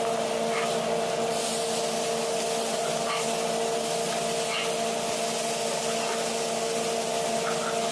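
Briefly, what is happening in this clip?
Fish steaks frying in a shallow film of oil on a nonstick tawa: a steady sizzle, with a few light clicks as a spatula touches the pan and turns the pieces. A steady hum runs underneath.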